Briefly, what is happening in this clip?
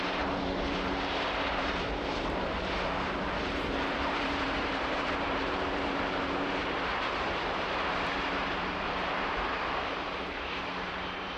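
Air Canada Airbus A320 jet engines on landing rollout, just after touchdown.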